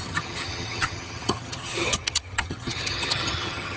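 Handling noise of a handheld camera: scattered clicks and knocks, with a quick cluster of them about two seconds in, over a steady low hum and hiss.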